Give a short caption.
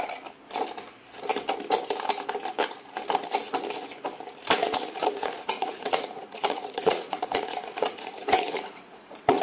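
Homemade shaker made of a paper coffee cup with a balloon stretched over its mouth, shaken and tipped back and forth by hand. Small hard objects inside rattle and clink against the cup and the rubber membrane in a long, uneven run of clicks and clatters.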